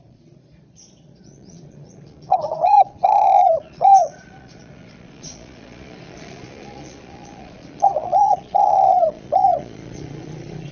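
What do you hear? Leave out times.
Spotted dove cooing.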